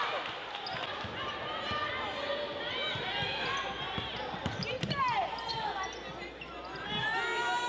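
Basketball game play in a gymnasium: the ball bouncing on the hardwood court and sneakers squeaking in short sliding squeals, over the chatter and shouts of players and crowd.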